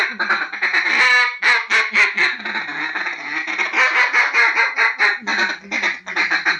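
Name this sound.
mallard duck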